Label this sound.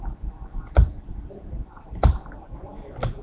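trading cards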